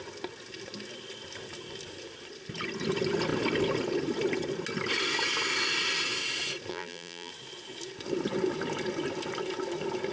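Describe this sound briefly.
A scuba diver breathing through a regulator underwater.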